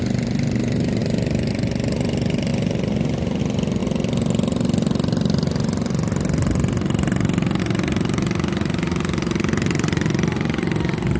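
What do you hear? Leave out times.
Outboard engine of a motorized bangka running steadily as the boat passes by on the river.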